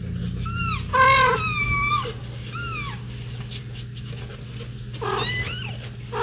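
A cat meowing about five times in short, arching meows. The loudest come about a second in and near the end, over a steady low hum.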